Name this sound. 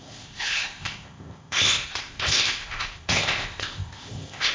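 3D print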